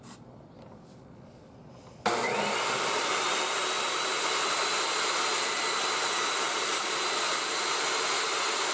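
Ryobi table saw switched on about two seconds in, its motor and blade running at a steady high whine.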